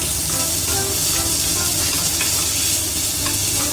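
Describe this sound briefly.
Sliced onion and red bell pepper sizzling in a nonstick frying pan as they are stirred and tossed with chopsticks.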